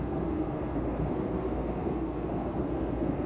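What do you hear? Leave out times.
Washington Metrorail train running at speed, heard from inside the car: a steady rumble of ride noise.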